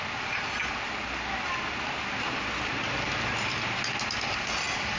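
Light metal clinks of hand tools on a motorcycle's exposed cylinder head and valve gear: a sharper clack right at the start, two lighter ones around half a second in, and a quick run of small clicks about three and a half seconds in, over a steady background hum.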